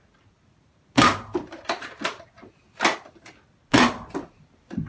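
Adventure Force Aeon Pro spring-powered foam-dart blaster firing two sharp shots about three seconds apart, with a softer clack in between and smaller plastic clicks around them.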